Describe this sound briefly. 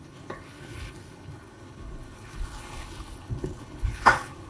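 A wooden spatula stirs and scrapes through egg stew in a non-stick frying pan while the tomato sauce sizzles.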